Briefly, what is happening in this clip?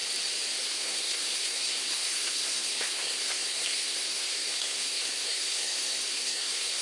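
Ribs sizzling on a small tabletop grill.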